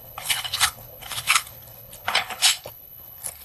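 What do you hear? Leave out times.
Glossy slime being squeezed, poked and stretched by hand, giving clusters of sticky crackling and popping clicks with quiet pauses between.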